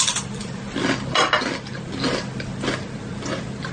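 Doritos corn chips crunching as they are bitten and chewed: a burst of crisp crunches at the start, the loudest crunch about one and a half seconds in, then fainter crunches while chewing.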